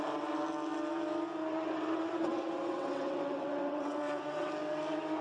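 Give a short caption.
Porsche 911 GT3 Cup race cars' flat-six engines running hard. The engine notes of several cars overlap and slowly rise and fall in pitch.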